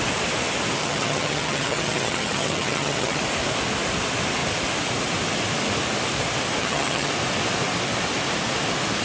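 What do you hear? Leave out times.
Stream water rushing steadily, a dense even splashing.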